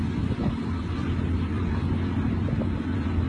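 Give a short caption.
An engine running steadily, with a few short knocks.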